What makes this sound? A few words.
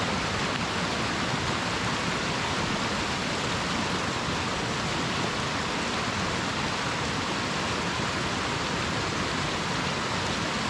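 rain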